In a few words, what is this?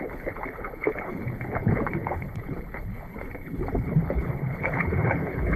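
water splashing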